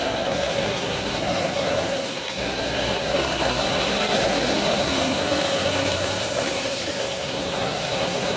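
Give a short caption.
Truck engine and drivetrain under way, heard from beneath the truck beside the transmission and driveshaft, with a steady high whine. The engine's pitch steps several times as the gears are changed.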